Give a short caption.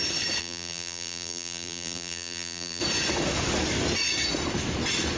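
Freight train cars, boxcars and covered hoppers, rolling past at close range: a steady loud rumble and clatter of steel wheels on rail.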